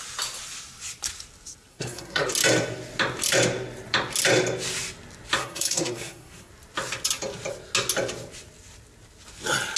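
Ratchet wrench clicking through repeated short strokes as a bolt is run into a Land Cruiser 200's rear frame rail, with some metal-on-metal clinks from the bracket and insert.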